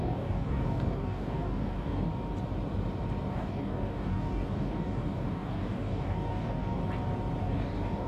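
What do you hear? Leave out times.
Steady heavy rumble of marine diesel engines from a harbour tug working close alongside a large warship, with a faint steady whine.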